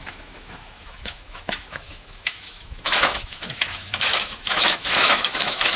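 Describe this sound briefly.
Split green bamboo strips being handled and sorted by hand: light clacking clicks as the strips knock together, with bursts of dry scraping and rustling.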